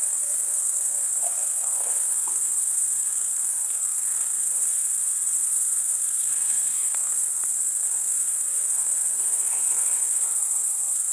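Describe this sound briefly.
Insects droning in a steady, unbroken high-pitched chorus.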